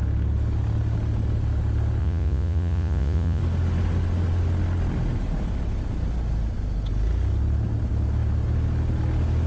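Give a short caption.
Piston engine and propeller of a single-engine light aircraft running at low taxi power, heard from inside the cockpit as a loud, steady drone.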